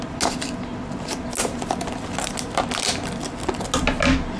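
Plastic wrap on a trading-card blaster box crinkling and tearing as a dull knife cuts it open: a run of sharp, irregular crackles.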